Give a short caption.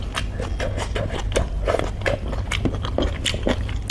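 A person chewing mouthfuls of rice and curry eaten by hand, with many short wet mouth clicks and smacks and some crunchy bites.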